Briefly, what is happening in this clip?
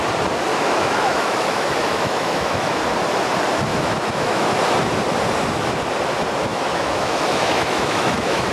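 Ocean surf washing steadily onto the beach, mixed with wind rumbling on the microphone.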